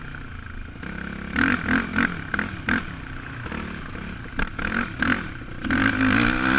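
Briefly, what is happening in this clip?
Yamaha YFZ450 quad's single-cylinder four-stroke engine revving up and down under hard riding, its pitch climbing and falling with each burst of throttle, with rattling from the machine.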